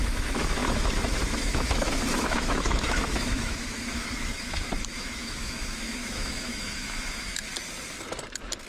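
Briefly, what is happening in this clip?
Mountain bike running fast down a dirt trail: tyre noise on dirt and wind rushing over the camera mic, with sharp clicks and rattles from the bike here and there.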